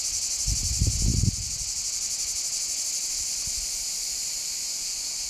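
Dense, steady chorus of insects shrilling, with a brief low rumble about half a second in.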